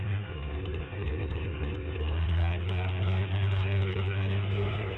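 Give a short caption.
Dirt-track stock car's engine running hard, heard from inside the car. It is loud throughout, its pitch rising and falling as the car lifts for the turns and accelerates down the straights.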